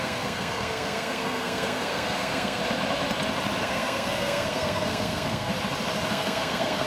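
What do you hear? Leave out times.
John Deere crawler dozer working under load as it pushes dirt with its blade: the engine runs steadily with the crawler tracks clattering. A whine runs over it, dipping and rising slowly in pitch as the load changes.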